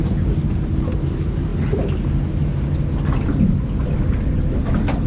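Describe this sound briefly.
Boat motor running with a steady low hum, with wind buffeting the microphone.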